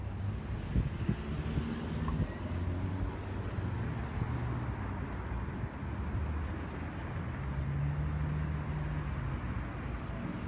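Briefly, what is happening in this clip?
Road traffic: cars and other motor vehicles running and passing along a busy street, a steady wash of engine and tyre noise with engine tones rising and fading as vehicles go by.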